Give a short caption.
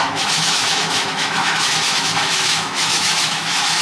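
A rag or sponge being scrubbed back and forth over removed plastic car interior trim pieces and a sunroof panel, cleaning them: a steady rough rubbing hiss, with a few knocks as the parts are handled.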